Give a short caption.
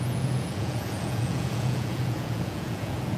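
City road traffic: car, tuk-tuk and motorcycle engines running with a steady low hum.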